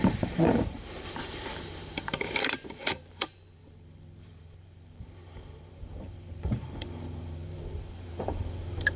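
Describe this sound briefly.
Handling noise from a rifle carrying a scope-mounted camera.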